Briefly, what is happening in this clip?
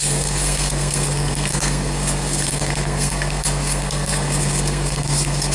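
Paper being handled and folded by hand: scattered crinkles, rustles and light taps over a steady low hum.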